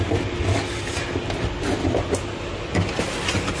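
Handling of a taped cardboard shipping box: a sharp knock right at the start, then a few faint knocks and scrapes of cardboard, over a steady low hum.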